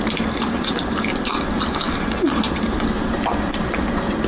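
Close-up chewing of a mouthful of apple pie: soft mouth sounds with a few faint, scattered clicks.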